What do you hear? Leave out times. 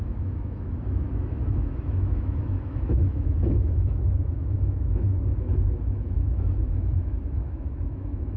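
Interior running noise of a KTM-23 (71-623) tram under way: a steady low rumble of wheels on rails and the traction drive.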